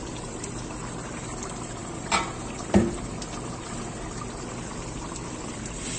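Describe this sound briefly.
Sardines in tomato sauce simmering in a stainless steel wok, a steady bubbling with a few sharper pops and clicks along the way.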